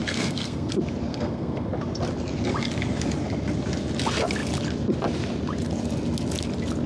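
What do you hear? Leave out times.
Gillnet rustling as it is hauled in and worked over a boat's bow, with a few sharp low thumps.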